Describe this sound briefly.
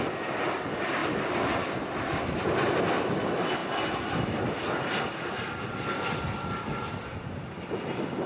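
Airbus A320 jet engines at approach power as the airliner flies low past with its landing gear down.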